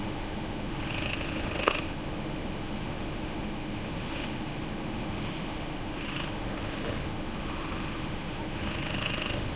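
Black-and-white cat purring steadily while being stroked, with a brief click about one and a half seconds in.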